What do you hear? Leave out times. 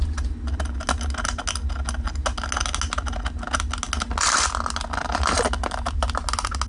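SentrySafe box's basic key lock being picked with a tension wrench and pick: a steady run of light, quick metal clicks and scratches.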